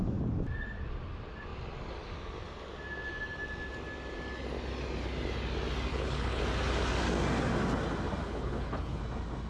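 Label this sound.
tractor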